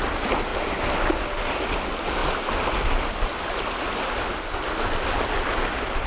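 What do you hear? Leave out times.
Small wind-driven waves splashing and washing onto a pebble shore in repeated surges, with gusty wind rumbling on the microphone.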